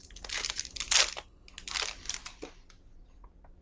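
Clear plastic sleeve crinkling as it is worked off a metal fountain pen, in several short rustling bursts, then a few small clicks near the end.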